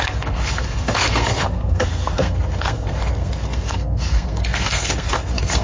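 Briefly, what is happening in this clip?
Papers and handouts being rustled and shuffled by hand during a search.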